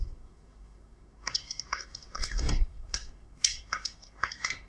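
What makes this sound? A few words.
keys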